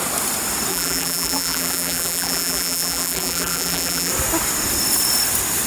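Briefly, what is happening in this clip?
Steady rushing outdoor background noise.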